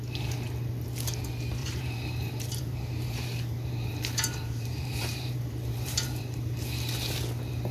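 A steady low hum, with a few faint soft taps and rustles scattered through as chopped tomatoes and fresh coriander are dropped onto raw mince in a steel mixing bowl.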